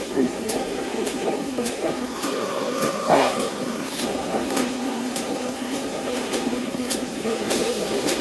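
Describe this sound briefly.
Paper tube factory machinery running.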